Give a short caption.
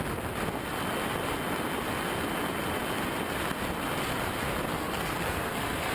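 Steady loud rush of airflow buffeting the microphone of a camera mounted under the wing of a ParkZone Habu electric ducted-fan RC jet in flight.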